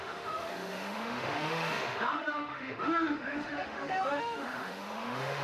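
Honda Civic engine revving up and down over and over while its tyres spin in a smoky burnout, with people shouting over it.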